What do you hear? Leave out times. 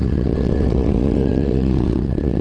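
SSR 125 pit bike's single-cylinder four-stroke engine running steadily under way on a dirt trail, heard close up from the bike.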